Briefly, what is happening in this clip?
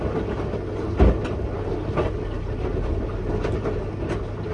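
Miele W1 front-loading washing machine running a wash.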